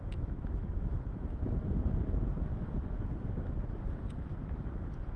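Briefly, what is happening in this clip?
Airflow buffeting the microphone of a camera on a paraglider in flight: a steady, deep rumble of wind noise, with no engine tone.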